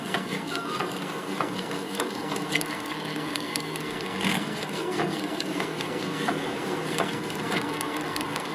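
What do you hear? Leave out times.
Powered jeweller's handpiece running steadily as its fine tip cuts the gold between the stones of a pavé ring, with frequent small sharp ticks of tool on metal.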